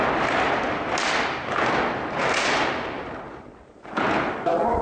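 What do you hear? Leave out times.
Large cloth flags swishing through the air in fast, regular swings.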